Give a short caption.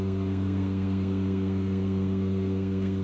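Steady drone of a jump plane's propeller engines heard inside the cabin.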